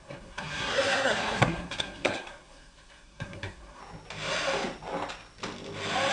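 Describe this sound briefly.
Corded electric drill driving screws into a laminated chipboard panel.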